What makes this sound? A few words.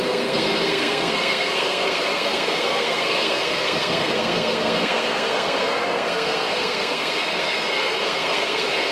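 vacuum cleaner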